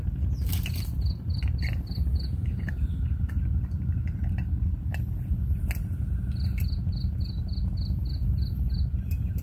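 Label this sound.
animal chirp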